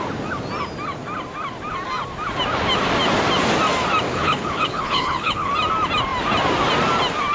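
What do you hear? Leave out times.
A flock of birds calling continuously, many short repeated calls at several pitches overlapping one another. A rushing noise swells up and fades several times underneath.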